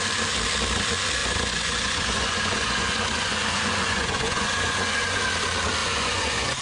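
A 6-inch, 21-volt cordless mini electric chainsaw running flat out and cutting through a 2x4: a steady high motor whine over the rasp of the chain in the wood. Near the end the whine sags slightly and the saw begins to wind down as the cut finishes.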